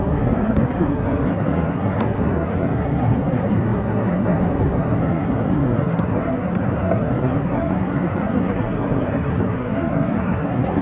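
Steady roar of ocean surf breaking on the shore, cutting off abruptly near the end.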